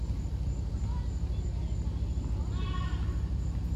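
Outdoor ambience: a steady low rumble with a faint high insect buzz, and one brief distant call, voice-like, about three seconds in.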